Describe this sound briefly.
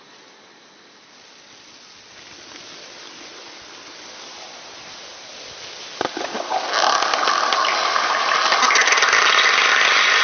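Plastic bag crumpled and rustled right at a microphone and sent through a multi-tap delay, so each crackle repeats.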